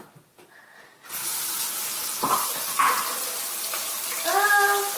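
Bathroom sink tap turned on about a second in and running steadily, with a plastic toy razor rinsed under the stream.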